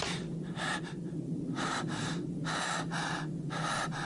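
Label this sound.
panting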